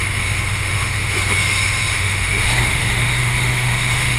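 Fishing boat's engine running with a steady low drone, its pitch stepping up slightly about halfway through, over a steady hiss of wind and water.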